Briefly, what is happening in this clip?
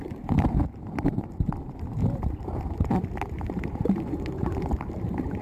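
Muffled water noise heard through a camera held underwater while snorkeling: irregular sloshing and gurgling, with scattered knocks.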